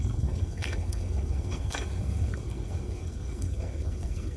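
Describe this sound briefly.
Creek water trickling and running steadily.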